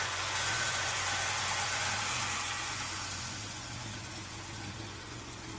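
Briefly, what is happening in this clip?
Rebuilt 350 Chevrolet small-block V8 with a Holley four-barrel carburettor and headers, idling steadily.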